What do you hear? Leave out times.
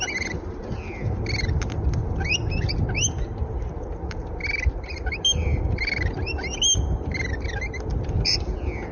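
Birds at a seed feeder calling: many short, high chirps throughout.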